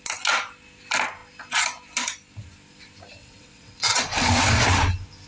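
Metal cutlery clinking and knocking in an open kitchen drawer as it is handled, in several short strokes. A longer, louder scraping noise comes about four seconds in.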